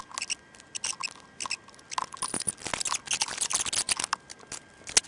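Irregular clicks, taps and light rattles of small tools and a workpiece being handled on a workbench, busiest about halfway through.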